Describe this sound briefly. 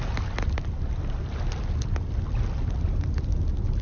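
Fire crackling with irregular sharp pops, layered over steadily running water with a low rumble underneath.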